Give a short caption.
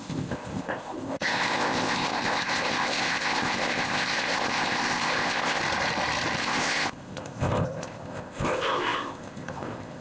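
A large pot of tomato masala boiling and sizzling over the fire.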